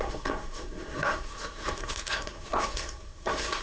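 Plastic wrapper of a trading-card pack crinkling and tearing as it is opened by hand: scattered faint crackles with a few sharper ticks.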